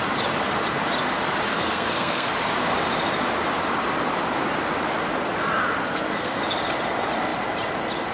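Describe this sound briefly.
Outdoor insect chorus.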